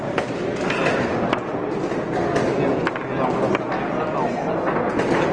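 Indistinct voices talking in the background, with a few sharp clicks about a half, one and a half and three seconds in.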